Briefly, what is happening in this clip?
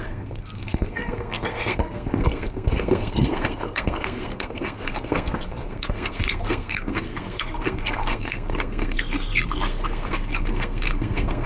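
Close-up wet eating sounds: chewing and mouth clicks on rice and chicken curry, with fingers squelching as they mix oily rice and curry on a steel plate.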